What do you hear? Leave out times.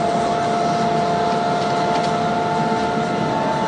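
Interior of a Yutong E12 battery-electric bus at motorway speed: a steady high whine from the electric drive over tyre and road noise.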